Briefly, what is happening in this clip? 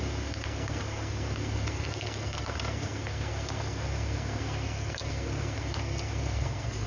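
Plastic fidget spinners with steel ball weights spinning on a glass counter: irregular light clicks and ticks, over a steady low hum.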